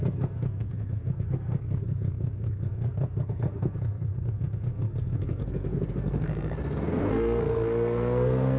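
Boat motor running with a rattling clatter, starting suddenly. Near the end it revs up and its pitch rises and then falls back.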